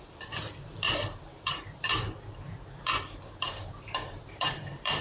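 Slotted metal spoon scraping and knocking against a ceramic bowl as sliced onions are pushed out of it into a wok: a run of short scrapes, roughly two a second at uneven spacing.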